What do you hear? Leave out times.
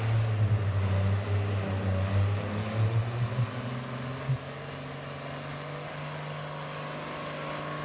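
Farmall 560 pulling tractor's engine running steadily at low revs while hitched to the sled.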